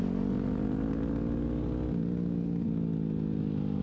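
Off-road vehicle engine running steadily under throttle. Its pitch creeps gently upward, dips slightly about two seconds in, and falls away near the end.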